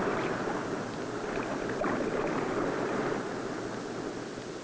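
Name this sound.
water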